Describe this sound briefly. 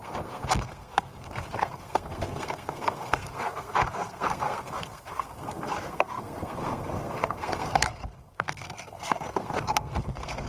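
Rumbling wind on the microphone of a panoramic camera rig hanging from a tethered balloon, with frequent knocks and scrapes from the rig as it swings on its lines.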